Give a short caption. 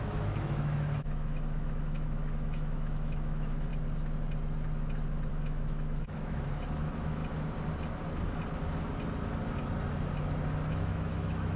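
Volvo FE 320 lorry's diesel engine running steadily at a raised pace to drive the HIAB crane's hydraulics during a pallet lift, its tone shifting a little as the crane works.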